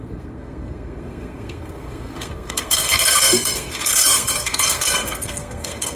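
Dry cat food clattering and clinking in the metal bowl of an automatic pet feeder, starting about two and a half seconds in, with the bowl ringing.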